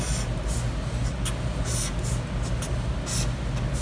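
Felt-tip marker drawn across paper in several short, faint strokes, ruling a row of lines and multiplication signs.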